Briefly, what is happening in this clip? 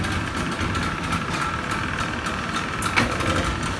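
Speedboat outboard motors idling.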